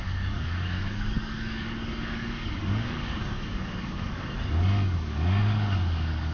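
Off-road 4x4's engine revving in repeated throttle bursts, its pitch rising and falling several times. The loudest two revs come about four and a half and five and a half seconds in.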